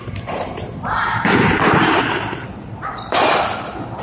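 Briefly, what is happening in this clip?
Badminton rackets striking a shuttlecock in a doubles rally.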